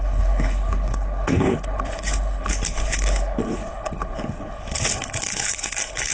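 Trading cards sliding and scuffing against each other as they are flicked through, with a sharp thump just under one and a half seconds in. From about four and a half seconds in comes a dense crackling as a foil trading-card pack wrapper is crinkled and torn open.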